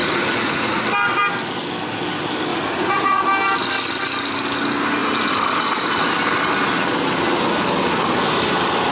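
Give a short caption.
A long procession of motorcycles riding past, their engines running together in a continuous din, with horns tooting now and then.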